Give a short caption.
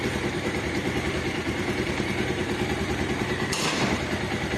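Bajaj Pulsar DTS-i single-cylinder engine idling steadily after its scissor gear and timing chain were reworked, without the harsh noise it had before, which the mechanic takes as the problem solved.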